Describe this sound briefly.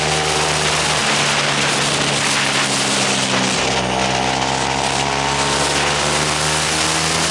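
Motorcycle engine at high revs from an onboard camera, rising in pitch under acceleration and dropping in steps at gear changes and when the rider eases off for corners. Heavy wind rush over the microphone.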